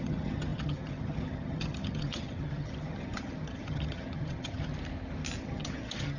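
Scattered small metal clicks and clinks as a chainsaw attachment housing is handled and fitted onto an angle grinder head with a thin metal tool, over a low steady hum.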